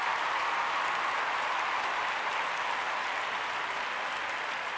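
Sustained applause from a crowd, a steady dense clapping that eases slightly toward the end.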